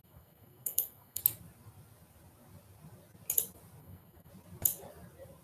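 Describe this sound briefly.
Computer mouse clicking.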